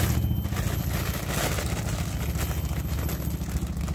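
Light metallic clinks and crinkling rustles of small camping cookware and packets being handled while coffee is prepared, with two louder knocks, just after the start and about one and a half seconds in, over a steady low hum.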